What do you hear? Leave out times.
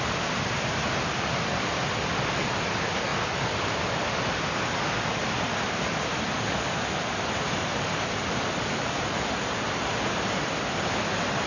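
Little Manitou Falls, a 30-foot waterfall on the Black River, pouring steadily: a loud, even rush of falling water with no breaks.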